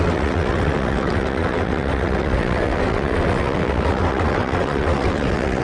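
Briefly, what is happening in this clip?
Steady rushing roar of the Niagara River's whirlpool rapids, with a deep low rumble under it.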